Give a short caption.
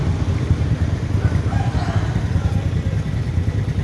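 Street traffic, mostly motorcycles and cars passing with their engines running.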